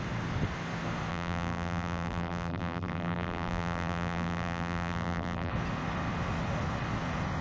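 Diesel engines of heavy construction machinery (a Cat excavator and backhoe loader) running at a steady idle with a constant low hum. Two sharp knocks sound over it, a small one about half a second in and a louder one near the end.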